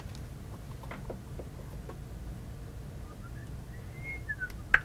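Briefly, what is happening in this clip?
Metallic clicks and clacks of a Walther LGU underlever spring-piston air rifle being cocked, the lever swung out and latched back.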